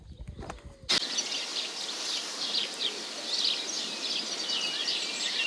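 Several small birds chirping and trilling over a steady outdoor hiss, starting abruptly about a second in. Before that there are faint low rumbles and knocks.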